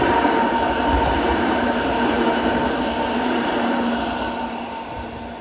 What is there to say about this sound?
Soundscapes > Urban
ratikka15 copy
The tram driving by was recorded In Tampere, Hervanta. The sound file contains a sound of tram driving by. I used an Iphone 14 to record this sound. It can be used for sound processing applications and projects for example.